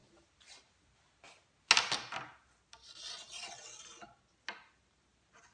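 Rasping and rubbing on fabric spread over a wooden table, as a long ruler is moved off the cloth and a hand smooths it flat. The loudest scrape comes just under two seconds in, then a second or so of steady rubbing and one short sharp scrape near the end.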